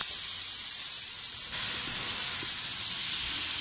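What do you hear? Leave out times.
Spray foam insulation gun hissing steadily as it sprays foam. The hiss is loud and high, and its strength shifts a few times as the trigger and the spray change.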